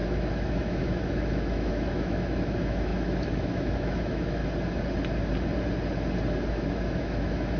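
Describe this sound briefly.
Car wash tunnel equipment running: a steady mechanical hum with a low drone and no breaks.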